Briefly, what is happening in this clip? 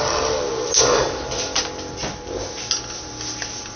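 Mondial desk fan's single-phase motor switched on but not starting, giving a faint steady hum.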